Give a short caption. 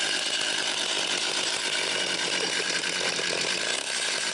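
Two-stroke chainsaw running, its engine revved down and up several times.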